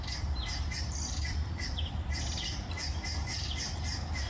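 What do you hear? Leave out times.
Helmeted guinea fowl keets peeping.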